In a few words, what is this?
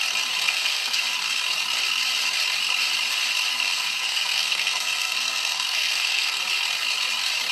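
milling machine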